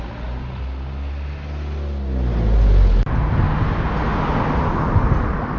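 A small truck's engine running as it drives past close by, getting steadily louder. It cuts off abruptly a little over two and a half seconds in, and after that comes steady wind and road noise from riding a bicycle.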